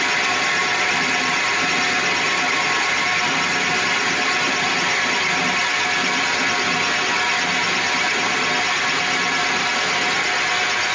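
Metal lathe running, with a carbide-insert tool taking a steady turning cut along a small round metal bar. The motor, drive and cut make one even, unbroken sound.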